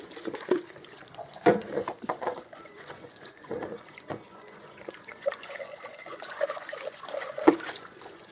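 Dishes being washed by hand: water trickling and pouring as a stainless steel pot is rinsed over a basin, with the clatter of dishware and pots, the sharpest knocks about two seconds in and near the end.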